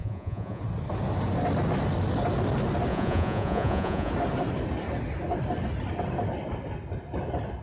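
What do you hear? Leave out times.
WDM-3A diesel locomotive passing at speed.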